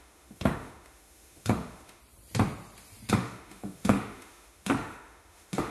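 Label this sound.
footsteps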